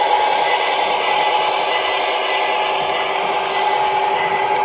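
K-Line O-gauge Santa Fe F3 model diesel locomotives running along three-rail track: a steady mechanical hum with several held tones and faint light ticks.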